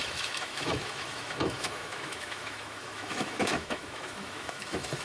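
A few separate knocks and thumps inside a car cabin, the loudest about three and a half seconds in, with faint ticking of rain on the car between them.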